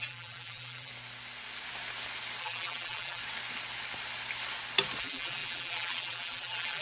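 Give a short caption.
Diced sausage and onion sizzling in a frying pan, stirred with a wooden spatula that scrapes and taps against the pan in quick clusters of clicks.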